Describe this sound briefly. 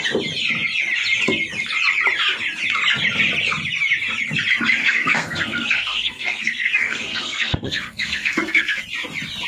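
A crowded flock of month-old Sonali chicks peeping and clucking without a break, a dense high-pitched chorus, with a few brief knocks.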